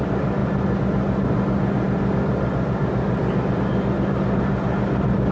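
Steady low engine drone with a constant hum, under an even hiss of outdoor noise; nothing starts or stops.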